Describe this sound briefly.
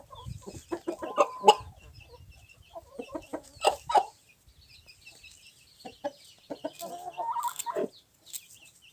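Chickens clucking.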